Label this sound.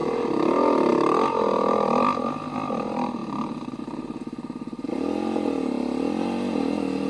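dirt bike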